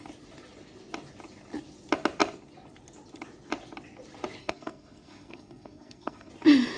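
A screwdriver turning a small screw out through a cardboard packaging base: scattered light clicks and scrapes of the blade in the screw head and against the cardboard. A brief louder sound comes near the end.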